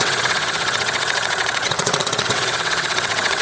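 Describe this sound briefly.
Enjomor 6cc hit-and-miss model gasoline engine running with a rapid, steady mechanical clatter.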